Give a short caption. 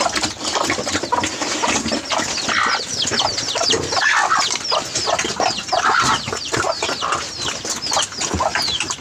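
White pigs feeding and rooting in a pen, with many short chewing, clicking and snuffling sounds.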